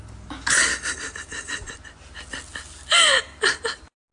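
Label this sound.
cries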